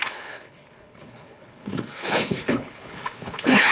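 A woman's breathy gasps and short low groans of pain, starting about two seconds in and growing stronger near the end.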